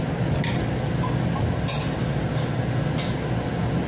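Three light clicks of kitchenware against a drinking glass, over a faint steady low hum.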